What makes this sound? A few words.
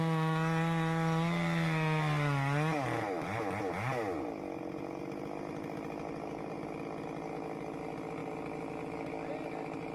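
chainsaw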